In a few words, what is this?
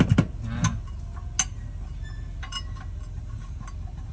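spare wheel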